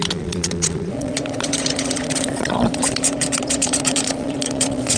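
Quick light clicks and taps of hands handling metal tools and parts at a motorcycle's clutch cover, over a steady hum that steps up in pitch about a second in.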